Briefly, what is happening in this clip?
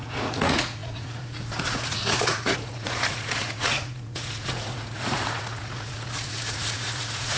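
Unboxing handling noise: cardboard flaps, tape and crinkly packing plastic rustled and torn as a shipping box is opened and the boxed blender is lifted out.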